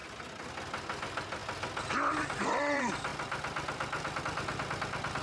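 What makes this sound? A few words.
tractor engine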